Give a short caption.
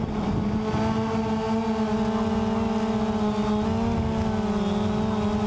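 Quanum Nova quadcopter's four brushless motors and propellers buzzing in flight, heard from the camera on board. It is a steady hum whose pitch wavers and dips briefly a couple of times as the throttle changes, with wind rushing over the microphone.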